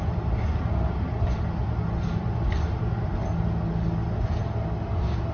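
Inside the cabin of a 2012 New Flyer Xcelsior XD40 diesel city bus under way: its Cummins ISL9 engine and the road noise make a steady low drone, with a few light clicks.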